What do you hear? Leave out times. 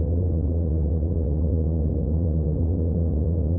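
Steady low cabin drone of an Airbus A321-211 in flight, heard inside the cabin by the wing: the hum of its CFM56 turbofan engines mixed with airflow rush, unchanging throughout.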